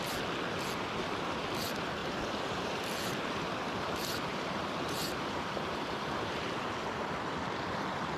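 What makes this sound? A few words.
spillway water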